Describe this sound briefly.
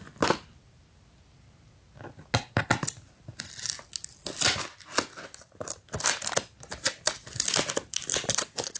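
Packaging being handled and opened by hand.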